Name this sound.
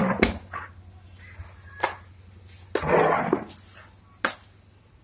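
dog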